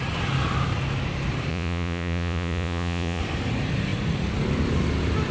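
Steady low rumble of a motor vehicle engine running.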